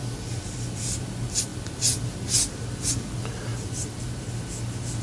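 Paintbrush stroking across watercolor paper: a run of short, soft swishes, about two a second at first, then sparser, over a faint steady low hum.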